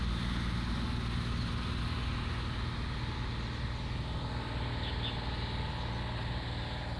Nangan Township, Taiwan - Birds singing
Birds singing, Traffic Sound, Abandoned military base
福建省 (Fujian), Mainland - Taiwan Border